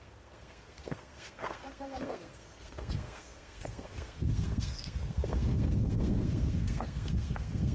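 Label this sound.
microphone noise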